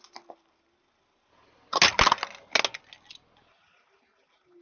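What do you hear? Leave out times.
A car tyre crushing a brittle red plastic container full of red liquid.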